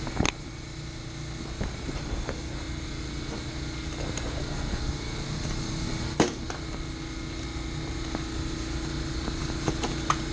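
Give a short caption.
Mammoth HVAC unit running with a steady mechanical hum and a constant low tone. A few sharp knocks and clicks sound over it.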